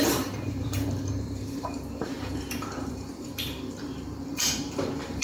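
Eating by hand: wet squishing, chewing and lip smacking of fufu and soup, with two short sharp mouth noises near the end.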